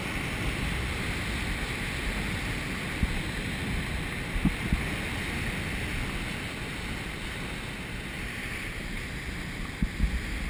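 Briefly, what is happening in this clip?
Sea surf breaking and washing over coastal rocks as a steady rushing hiss, with wind buffeting the microphone and a few brief knocks.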